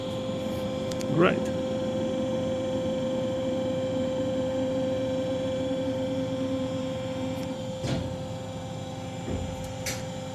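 CNC lathe running at the end of its program: a steady machine hum, with a brief rising whine about one and a half seconds in and a low running noise that fades about seven and a half seconds in. A few sharp clicks follow near the end as the tool turret indexes for the tool change.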